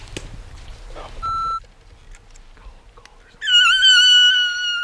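Elk bugle: a loud, high whistling note held for about a second and a half with a slight waver, then sliding steeply down in pitch near the end. Before it, a sharp click at the start and a short steady high note.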